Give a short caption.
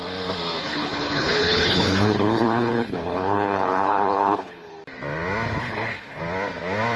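1981 Yamaha YZ465's single-cylinder two-stroke engine revving up and down as the motocross bike is ridden, its note rising and falling through the gears.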